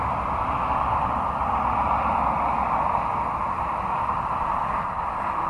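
Steady, even hiss that does not change, with no distinct event in it.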